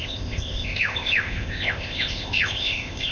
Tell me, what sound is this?
Stereo recording in a farm on iPhone SE with Zoom iQ5 and HandyRec. App.
ambience, farm, field-recording, nature